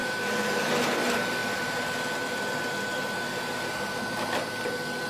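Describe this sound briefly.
Neato Botvac D7 robot vacuum running across a rug: a steady whir of its suction motor and brushes with a constant whine, and a few brief knocks along the way.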